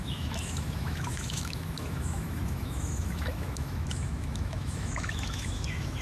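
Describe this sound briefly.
A kayak being paddled on a calm river: water trickling and dripping off the paddle, under a steady low rumble on a phone microphone. Birds chirp high and often, and a couple of sharp clicks stand out.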